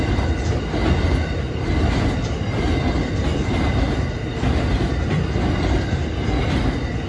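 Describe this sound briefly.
Long coal train's hopper wagons rolling past at steady speed: a continuous rumble of wheels on rail, with a thin steady squeal from the wheels over it.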